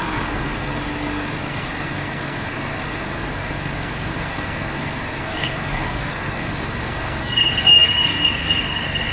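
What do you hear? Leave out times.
Spinner TC77-SMCY CNC lathe running.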